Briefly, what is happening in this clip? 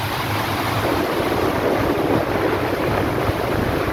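A ship's churning stern wake rushing and hissing as foaming water boils up behind the hull, with wind buffeting the microphone in stretches.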